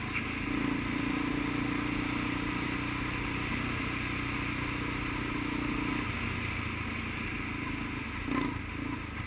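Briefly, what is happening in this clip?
Off-road vehicle engine running steadily as it rides along a dirt trail, easing off briefly a couple of times.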